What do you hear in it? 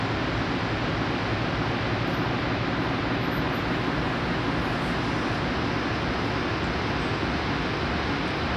Sound effects > Other
End-of-the-world environment (Ambiente do fim do mundo) no tail
This is an effect to use for: anguish, evil, bad things, shortness of breath, madness, irritation, dread, terror, cemetery, bleeding, and even the end of times.
ambiente, anguish, angustia, dor, environment, Espaco, pain, space, subterrneo, Tensao, tension, terror, underground